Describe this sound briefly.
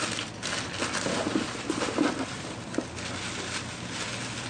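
Cardboard shipping box being opened by hand.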